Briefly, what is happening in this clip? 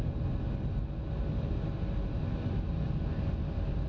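Jet airliner cabin noise during the climb after takeoff: the wing-mounted turbofan engines and rushing air make a steady low roar, with a faint steady hum above it.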